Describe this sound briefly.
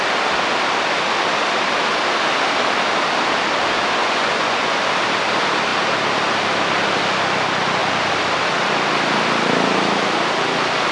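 Steady rush of flowing river water, an even hiss that holds without a break.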